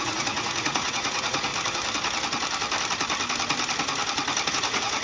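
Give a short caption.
Tyrrell 002's Ford-Cosworth DFV V8 idling at warm-up with a fast, even, rattly chatter.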